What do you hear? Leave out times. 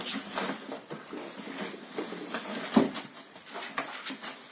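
Seven-week-old Kooikerhondje puppies playing: irregular knocks, scratches and claw-scrabbling on a hard floor and against a cardboard box, with occasional small whimpers and yips.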